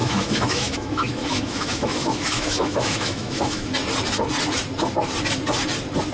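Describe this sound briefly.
Jowar flour dough kneaded by hand in a stainless steel bowl.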